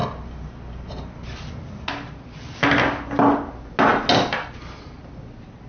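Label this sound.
hammer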